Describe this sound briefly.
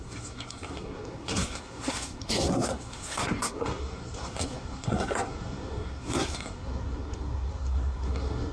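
Footsteps crunching and scraping on a gravel- and debris-strewn cellar floor.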